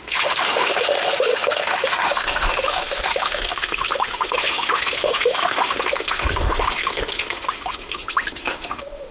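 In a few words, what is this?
pouring water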